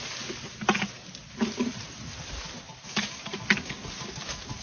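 Elephant's trunk rustling through grass and leaves close by, with a few short brushing and snuffling sounds.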